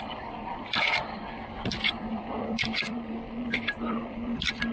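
A run of sharp, irregular clicks and clacks, roughly one a second, some in quick pairs. A faint steady hum sits under them from about two seconds in.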